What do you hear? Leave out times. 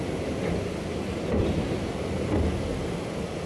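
Train running, heard from aboard a carriage at an open door or window: a steady rumble with a handful of sharp, irregular knocks and clanks from the wheels and carriage.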